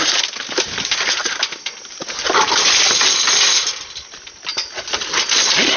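Wild pig in a welded wire-mesh trap shoving against the cage, so the mesh and its steel post rattle and clink in quick strokes. A louder, harsh burst about two and a half seconds in lasts around a second and a half.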